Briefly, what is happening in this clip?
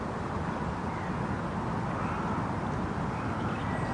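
Riverside outdoor ambience: a steady rushing noise.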